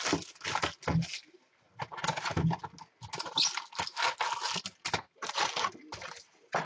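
A cardboard box of trading cards being handled and opened by hand, and its foil packs set out on a wooden desk: irregular rustling, tearing and light knocks.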